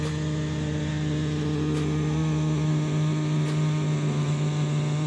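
Air-powered body cutter running at a steady high speed as it cuts through a plastic snowmobile side panel, a constant even drone.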